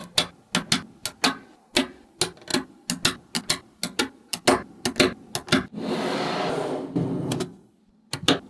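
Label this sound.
magnetic balls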